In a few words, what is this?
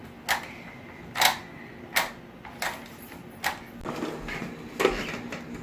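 toy playset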